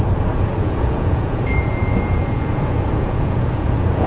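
Steady room noise of an empty room: a low hum under an even hiss. A thin, high, steady tone comes in a little under halfway through and holds.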